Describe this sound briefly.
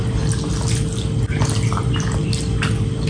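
Wet squelching and clicking of fingers working rice and curry on a plate, and of mouthfuls being chewed, over a steady low hum.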